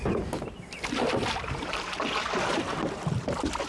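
Water splashing and sloshing in quick irregular bursts as a hooked muskie thrashes at the surface beside the boat, picking up about a second in.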